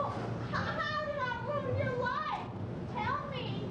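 A performer's high-pitched voice with a wavering pitch, drawn out in one long phrase and then a shorter one, without clear words.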